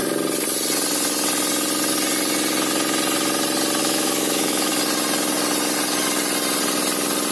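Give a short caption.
Engine-driven circular sawmill running steadily.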